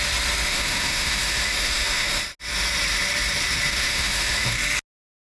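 Surgical power drill running steadily, drilling a screw hole through a drill sleeve and a bone plate into a plastic bone model. It sounds as an even hiss that breaks off briefly about two and a half seconds in, then resumes and stops suddenly.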